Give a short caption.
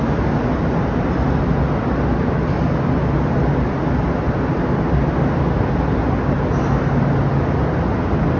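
Tokyu 5050-series electric train in an underground station.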